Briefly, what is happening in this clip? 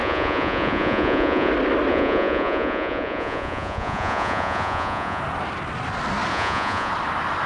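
Airbus A330 jet engines after touchdown.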